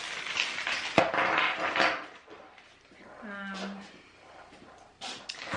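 Clear plastic bag crinkling as it is opened and unwrapped, with a sharp click about a second in. About halfway through comes a short hummed 'mm' from a voice, and a couple of sharp clicks near the end.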